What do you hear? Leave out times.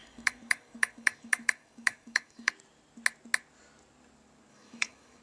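Typing on a smartphone's on-screen keyboard: about twenty short, sharp key-press clicks at an uneven typing pace, one per letter.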